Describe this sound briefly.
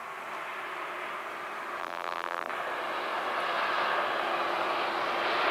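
Bombardier CRJ900 regional jet's two rear-mounted General Electric CF34 turbofans running during the landing roll-out just after touchdown.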